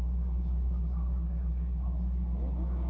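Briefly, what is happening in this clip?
Sunbeam Tiger's Ford V8 engine running at a steady cruise on track, heard from inside the car as a loud, constant low drone.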